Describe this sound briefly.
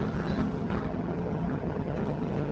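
Street traffic noise: nearby motor vehicle engines running with a steady rumble and road noise.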